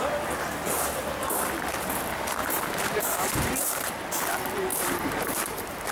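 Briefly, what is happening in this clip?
Outdoor ambience of indistinct voices of people talking, with irregular sharp clicks and knocks throughout.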